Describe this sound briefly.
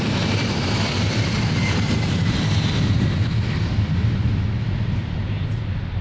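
A Boeing 747-400ER's four General Electric CF6-80C2 turbofans at takeoff power through the takeoff roll.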